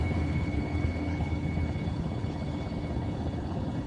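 Helicopter running steadily: a loud, even engine and rotor noise with a high steady whine over it.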